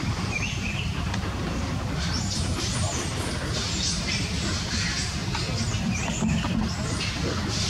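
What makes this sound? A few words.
bird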